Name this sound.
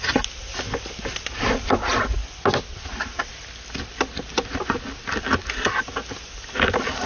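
chopping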